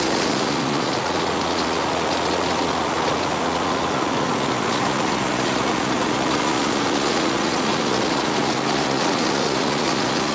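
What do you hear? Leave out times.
Vehicle engine running steadily while driving along a road, its note wavering slightly with speed, under a constant rush of wind and road noise.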